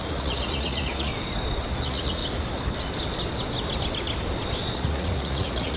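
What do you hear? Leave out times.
Outdoor countryside ambience: songbirds chirp and trill in short, repeated phrases over a steady high insect drone. Under them runs a low rumble that swells now and then.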